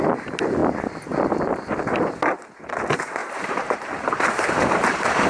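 Hoofbeats of a horse galloping on a dirt cross-country course, a dull thud about every half second, with wind buffeting the helmet-mounted microphone. A sharp knock sounds about two seconds in, followed by a brief lull.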